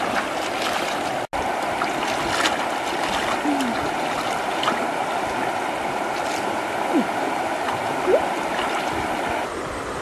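Steady rushing noise of flowing river water, with a few faint clicks and small splashes; the sound cuts out for an instant about a second in.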